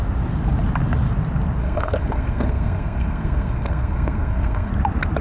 Britzer Verbindungskanal meets river Spree, Sunday river side ambience
(Sony PCM D50, DPA4060)